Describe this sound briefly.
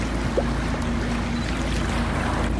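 Boat engine running steadily as a low drone, under wind and water noise from open, choppy sea.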